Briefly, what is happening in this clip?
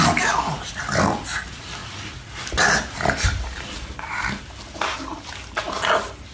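A dog growling in irregular bouts.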